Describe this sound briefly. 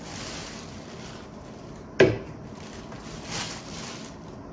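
A plastic shopping bag rustling as items are pulled out. Two sharp knocks of small drink cans being set down on a wooden counter.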